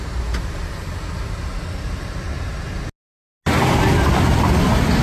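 Low, steady rumble inside a parked car's cabin, with one faint click about half a second in. After a brief dropout just past the middle, louder outdoor street traffic noise.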